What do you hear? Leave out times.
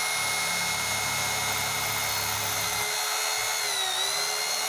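Rotary hammer drill with its hammer action switched off, boring a masonry bit into ceramic wall tile. The motor spins up at once to a steady high whine.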